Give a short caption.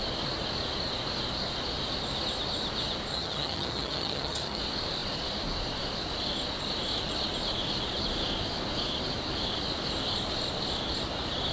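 Insects chirping steadily at night.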